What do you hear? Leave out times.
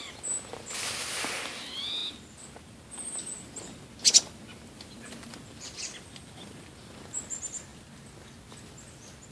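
Chickadees giving short, very high calls, scattered and faint throughout. A few sharp clicks or rustles come in between.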